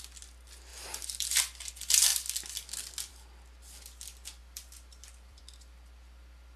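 Foil wrapper of a Panini silver trading-card pack being torn open and crinkled in a run of short crackly bursts, loudest about two seconds in. After about three seconds only faint crinkles and clicks follow as the cards are drawn out.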